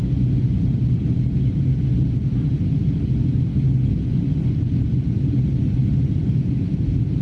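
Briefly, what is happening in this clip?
Steady low rumble of a twin-engine jet airliner in flight, heard inside the cabin: engine noise and airflow over the fuselage, unchanging throughout.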